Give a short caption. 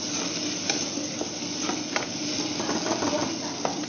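Chopped tomatoes and onions sizzling in oil in a nonstick frying pan while a wooden spoon stirs them. Frequent light scrapes and taps of the spoon against the pan sound over the steady sizzle.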